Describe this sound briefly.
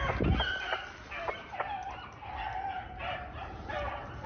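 A pack of beagles baying on a rabbit's trail, several dogs' voices overlapping without a break: the dogs are running a rabbit.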